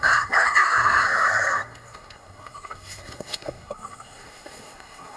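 Hens squawking: a loud, harsh squawk lasting about a second and a half near the start, then scattered softer clucks.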